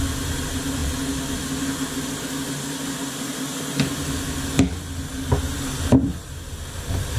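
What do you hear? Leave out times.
Bathroom faucet running a steady stream into a lavatory sink that is filling with standing water because its drain is clogged.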